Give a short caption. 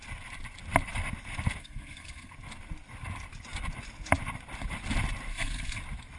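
Mountain bike descending a dirt forest trail at speed: a continuous rumble of tyres over the ground and air rushing past.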